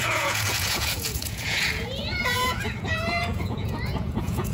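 Grain treat mix rattling out of a pouch onto grass, then hens clucking in two short bursts of calls about halfway through.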